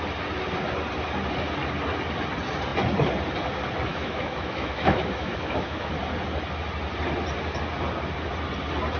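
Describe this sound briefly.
Tracked hydraulic excavators digging earth and rock.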